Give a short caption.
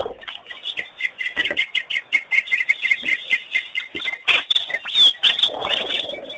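Birds calling at a waterhole.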